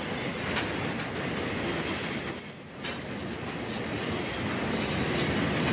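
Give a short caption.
Container wagons of a freight train rolling past on a curve: a steady rumble of steel wheels on the rails, with short high-pitched wheel squeals that come and go.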